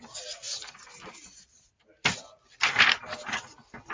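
Paper rustling in a few bursts, as sheets of notes are handled, with a sharp tap about two seconds in.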